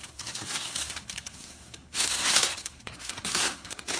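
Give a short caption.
Tissue paper crinkling and rustling in irregular bursts as it is unfolded and pulled back in a cardboard shoe box.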